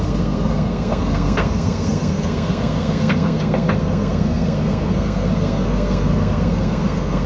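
Diesel engine of a JCB 3DX backhoe loader running steadily under load as it works its bucket in soil, with a few short sharp knocks around one and a half and three and a half seconds in.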